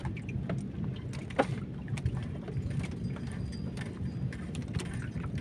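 Steady low wash of water around a small wooden boat at sea, with scattered light clicks and knocks from fishing gear being handled in the boat.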